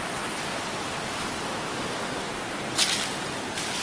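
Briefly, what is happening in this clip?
Surf from a rough sea washing steadily onto the beach, with a few footsteps on coarse sand.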